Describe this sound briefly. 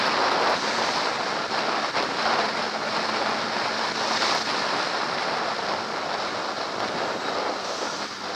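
Wind rushing over a helmet-mounted camera on a Kawasaki ZX-6R at motorway speed, with the bike's engine faint beneath.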